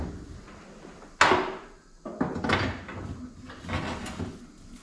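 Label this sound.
powder coating gun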